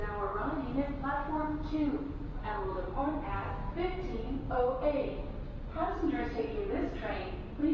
THSR Hsinchu, Zhubei City - At the station
At the station